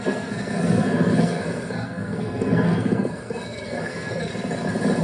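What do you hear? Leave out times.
Tape-loop soundscape from cassette Walkmans mixed together.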